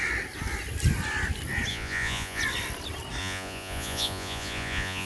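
Crows cawing repeatedly through the first half, with fainter high bird chirps later, over a steady low rumble.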